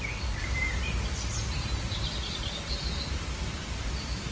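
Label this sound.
bird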